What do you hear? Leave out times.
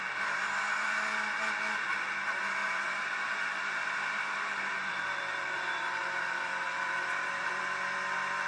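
Race car engine heard on board at racing speed.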